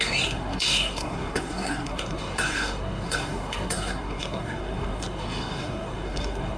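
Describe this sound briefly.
Metal fork clinking and scraping on a plate as it scoops up chow mein noodles, with mouthfuls being eaten in between.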